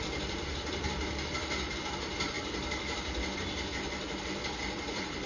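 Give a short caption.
Steady background hum and low rumble with a faint thin whine, with no distinct events.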